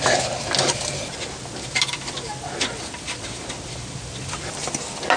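A spanner working on the metal fuel-line union nuts of a Bosch K-Jetronic fuel distributor: a few faint metallic clinks, then a quick run of sharp clicks near the end, over a low steady hum.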